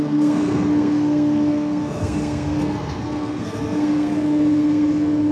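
Hydraulic scrap metal baler running: a steady hum from its electric motor and hydraulic pump, with one strong constant tone over a rushing background, dipping slightly partway through.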